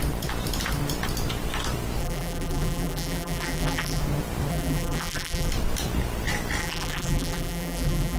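Computer keyboard keystrokes and mouse clicks, irregular and in small bunches, from working in 3D modelling software.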